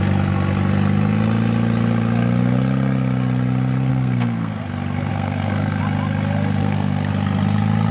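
Rock crawler buggy's engine running under throttle as it climbs a boulder, its pitch rising a little, dropping off briefly about four and a half seconds in, then coming back up and holding steady.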